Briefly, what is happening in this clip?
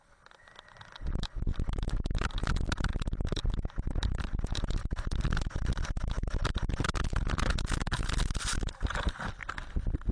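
Snowboard sliding fast downhill over snow.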